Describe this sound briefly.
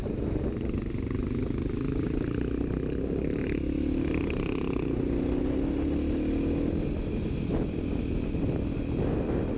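Supermoto motorcycle engine running under way, recorded on board the bike. It holds a steady pace.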